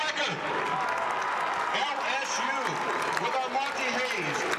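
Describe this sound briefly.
A man's voice, not clear enough to make out, over stadium crowd noise and applause.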